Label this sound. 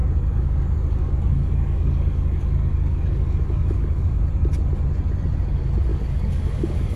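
car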